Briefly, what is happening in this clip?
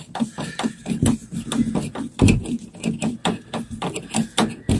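Screwdriver and metal stay fittings of a motorhome's hinged window clicking and tapping irregularly as the stays are screwed back on.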